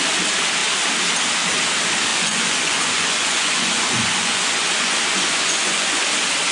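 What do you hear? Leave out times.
Steady rush of water falling and splashing down a cave wall, an even hiss that does not change.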